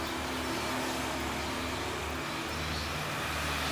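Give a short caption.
Road traffic.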